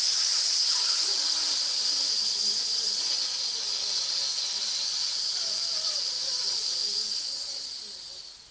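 A man letting out a long, steady 'sss' hiss through his teeth on one breath, the 'kettle' breathing exercise for singers: a slow, controlled release of air. It starts suddenly, holds for about eight seconds and tails off near the end.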